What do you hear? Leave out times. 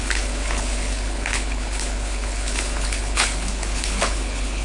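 Bubble-wrap packaging crinkling and rustling in irregular bursts as it is slit with a box-cutter and pulled open by hand, with a few sharper crackles.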